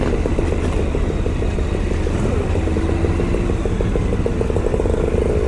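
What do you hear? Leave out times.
Suzuki V-Strom 1000's V-twin engine running as the motorcycle rides along at low speed, its pitch rising a few times as it accelerates.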